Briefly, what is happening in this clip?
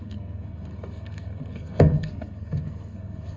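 Hands handling a cardboard perfume box, trying to slide its tight outer sleeve off, with light rustling and scraping of card.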